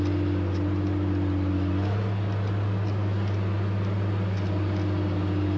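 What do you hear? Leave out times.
Diesel engine of a John Deere logging machine running steadily.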